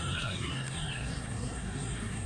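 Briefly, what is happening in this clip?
Birds calling: scattered short high chirps.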